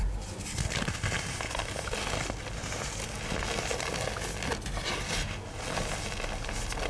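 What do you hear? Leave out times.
Dry chalky pigment pieces being crushed: crisp crunching and crumbling with scattered crackles.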